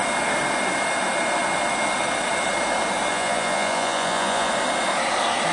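LC3000C hot air welding machine's blower running steadily with the heater switched off, blowing air through to cool the heating element down; a faint high whine sits over the steady rush of air.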